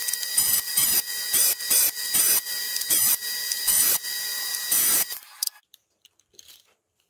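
Benchtop jointer running with a steady high whine while a Douglas fir block is fed over the cutterhead, each pass a loud cutting surge, less than a second apart. The machine sound cuts off about four and a half seconds in, leaving only faint handling sounds.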